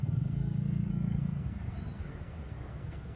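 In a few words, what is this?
traffic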